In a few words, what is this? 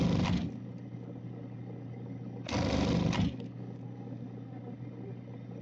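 sewing machine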